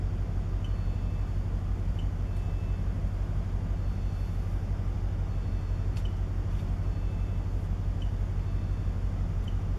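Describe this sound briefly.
Steady low hum of the ship's machinery and ventilation on a container ship's bridge, with a few faint short clicks as buttons are pressed on a SAAB R4 AIS unit.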